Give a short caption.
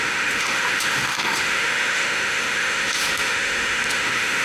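A few sharp clicks and light rattles as a bit is picked out of a plastic precision screwdriver kit.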